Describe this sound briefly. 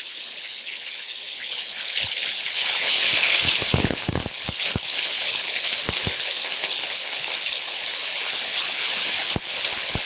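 Onion and garlic-leaf paste frying in oil in an aluminium kadai, sizzling steadily while a spatula stirs and scrapes it, with scattered clicks of the spatula against the pan.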